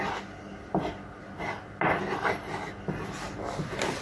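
A spoon scraping and rubbing flour across a plastic cutting board, with a light knock about a second in and a sharper knock about two seconds in.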